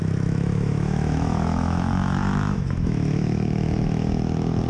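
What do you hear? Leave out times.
Wind and road rumble on the microphone of a camera on a moving bicycle.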